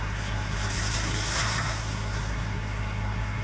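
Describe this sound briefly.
Bobcat E35 mini excavator's diesel engine running at a steady speed while its Baumalight CXC530 hydraulic mower head chews through brush and wood, with irregular crackling and splintering bursts over the constant drone.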